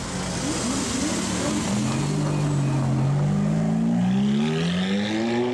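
A supercar engine accelerating hard. A few quick rev rises come about half a second in, then the engine pitch dips and climbs steadily as it pulls, peaking near the end and beginning to fall away.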